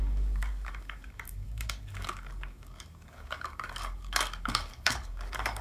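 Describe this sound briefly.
Crinkling and tearing of a surprise ball's paper wrapping as it is peeled off by hand, with many scattered sharp crackles and clicks.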